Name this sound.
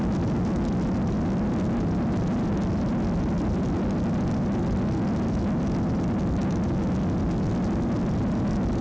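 jet engine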